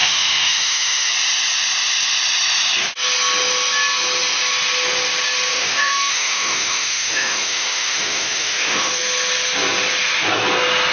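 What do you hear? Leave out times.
Steam locomotive hissing steadily as steam vents from its cylinder cocks.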